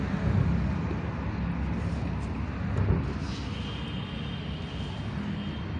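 Hands crumbling and squeezing lumps of white cement into a tub of water, making wet crumbling, squishing and splashing sounds over a steady low background rumble.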